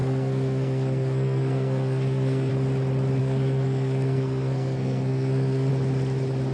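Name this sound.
boat motor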